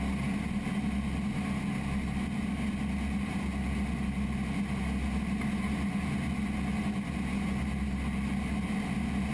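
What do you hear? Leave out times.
The B-29 Superfortress's four Wright R-3350 eighteen-cylinder radial engines and propellers droning steadily in cruise flight, heard inside the glazed nose.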